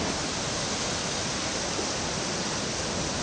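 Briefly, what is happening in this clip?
Surf washing against a rock breakwater: a steady, even rush of sea noise.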